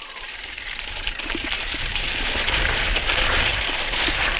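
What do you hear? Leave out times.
Mountain bike rolling over a dirt and gravel trail: tyres crunching and small rattles and clicks from the bike.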